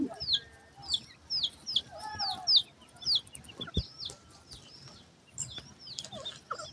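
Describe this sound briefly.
Grey francolin chicks peeping.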